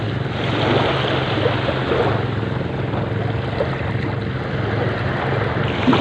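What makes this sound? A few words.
waves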